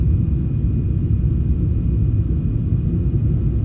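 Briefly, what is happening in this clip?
Jet airliner cabin noise heard at a window seat in flight: a steady, even low rumble of engines and airflow, with a faint steady high whine.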